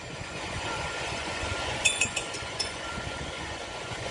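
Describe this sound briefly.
A motor running steadily with a low hum, over which metal pieces clink sharply.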